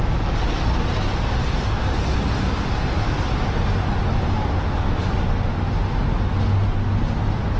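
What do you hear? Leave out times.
City road traffic from the busy junction below: a steady, dense rumble of cars, taxis and buses with no single vehicle standing out.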